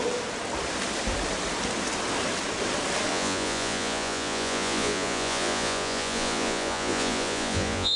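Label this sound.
whistle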